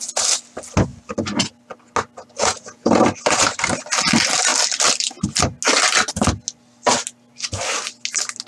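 Cardboard hockey card box being opened, then a foil card pack crinkled and torn open: a run of irregular crackles and rips.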